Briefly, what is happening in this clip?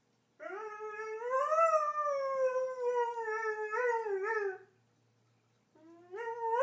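Afghan hound howling at a television commercial.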